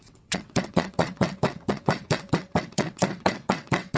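Repeated kitchen knocking: a utensil striking hard and evenly, about four or five strokes a second, starting about half a second in.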